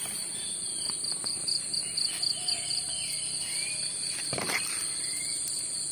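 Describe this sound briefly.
Insects trilling steadily.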